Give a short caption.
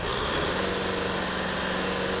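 Diesel engines of a Kubota tractor and a Kubota combine harvester running steadily.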